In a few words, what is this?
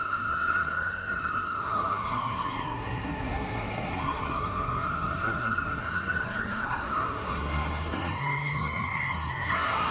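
siren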